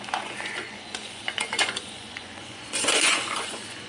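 Chopped jackfruit seeds dropping from a plate into a pressure cooker with scattered light clicks, then a metal spoon clinking and scraping against the pot as stirring begins, loudest about three seconds in.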